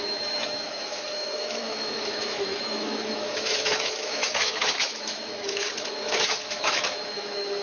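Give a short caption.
Vacuum cleaner running steadily over a rug, with irregular crunching clicks of dry dirt being sucked up into the nozzle.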